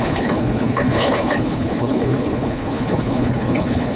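Knife and fork cutting into a cooked chuck steak, with a few light clicks of the cutlery against the board and plate over a steady background hum.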